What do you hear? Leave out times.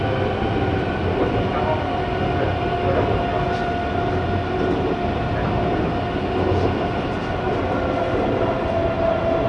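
Kaohsiung light-rail tram (CAF Urbos 3) under way, heard from inside.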